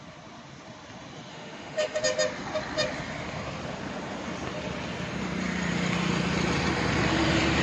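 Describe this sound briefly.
Heavy diesel trucks and buses passing on a highway, their engines and tyres running loud.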